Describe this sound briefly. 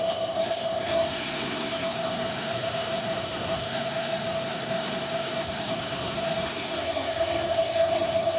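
Portable carpet spot cleaner running, its suction pulling through the hand tool held against the carpet.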